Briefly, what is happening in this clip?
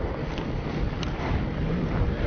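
A fat bike being ridden along a trail.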